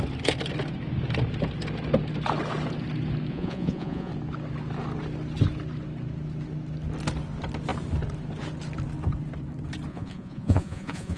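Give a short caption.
A bass is landed over the side of a bass boat: scattered knocks and thumps of the fish and tackle being handled, over a steady low mechanical hum from the boat.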